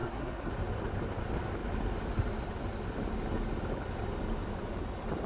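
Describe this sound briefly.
Ford 6.0 Powerstroke turbo diesel with a KC Turbos 10-blade turbo, heard from inside the cab: a piercing, high-pitched turbo whistle climbs as the truck pulls and holds high.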